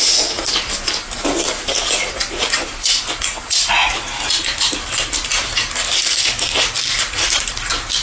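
Close-up eating sounds: crisp lettuce wraps being crunched and bamboo shoots being sucked and chewed. It comes as an irregular run of wet mouth clicks, smacks and crunches.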